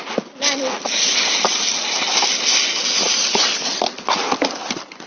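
Dry sand pouring from a plastic basin into an upright 3-inch plastic pipe, a steady hiss for about three seconds, as the pipe is packed with sand ahead of heating and bending it. A few sharp knocks follow near the end.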